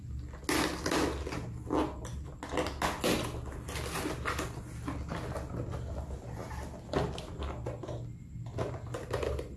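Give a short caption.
Cardboard box packaging and plastic wrapping being handled by hand: irregular rustling, crinkling and scraping with sharp knocks.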